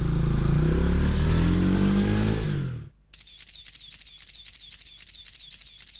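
GPX Legend 150's single-cylinder engine pulling away, its pitch rising as it accelerates, then cutting off abruptly about two and a half seconds in. After that, light rhythmic clicking at about five a second.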